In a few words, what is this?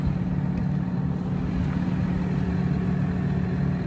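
tractor engine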